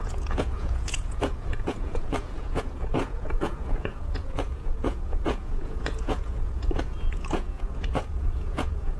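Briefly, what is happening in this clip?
Close-miked chewing of crunchy refrozen shaved ice coated in matcha powder.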